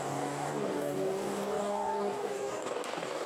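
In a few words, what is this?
car engine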